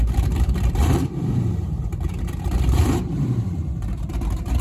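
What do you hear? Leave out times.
Twin supercharged Chevrolet 496 big-block V8 marine engines running together for the first time, exhausting through the transom outlets with cooling water spraying out. They run at a loud, lumpy idle.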